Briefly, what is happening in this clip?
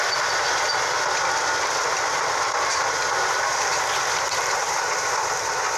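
John Deere tractor running under load while pulling a soil-preparation implement through the ground, a steady mechanical noise with a faint whine that fades gradually as the tractor moves away.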